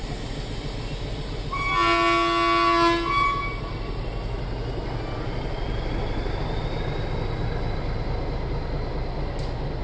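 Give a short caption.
Nilgiri Mountain Railway toy train sounding its horn.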